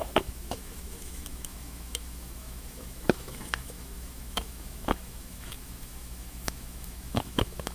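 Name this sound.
dropper bottle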